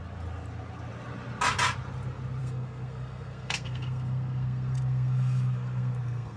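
A plate set down with two quick clacks, then a single sharper click a couple of seconds later, over a steady low hum.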